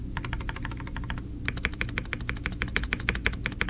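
Fast typing on a Mode SixtyFive 65% custom mechanical keyboard in its isolated top-mount configuration, with lubed, filmed switches and GMK Future Funk keycaps. A quick run of keystrokes, about ten a second, with a brief pause about one and a half seconds in.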